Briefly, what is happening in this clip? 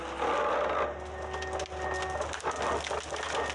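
Tracked excavator-based forestry harvester travelling: diesel engine and hydraulics working hard, with loud crunching bursts over brush and a travel alarm beeping steadily.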